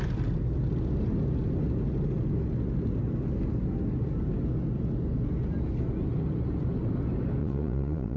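Airliner landing roll heard from a cabin seat beside the wing: a loud, steady, deep rumble of the engines and the wheels on the runway.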